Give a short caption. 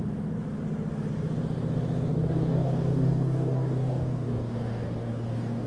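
Honey bees buzzing around a colony that is being cut out of its comb.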